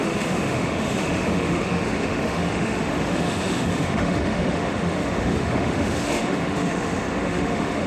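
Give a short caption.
R160A subway train running into a station and braking to a stop: steady rumble of wheels and car body.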